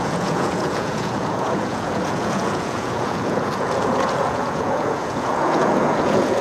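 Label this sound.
jet engine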